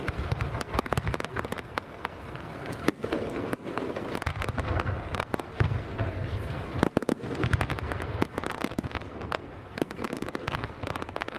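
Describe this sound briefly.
Fireworks display: a dense, continuous barrage of bangs and crackling from aerial shells and low-level fireworks.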